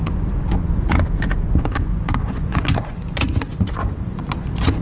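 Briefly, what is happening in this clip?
A skin of cured flexible epoxy, studded with vinyl flakes, being peeled and torn out of a plastic tub: a long run of irregular crackles, scrapes and tearing.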